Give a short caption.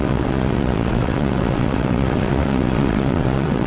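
Steady low rumble of vehicle and road noise, unbroken and even in level.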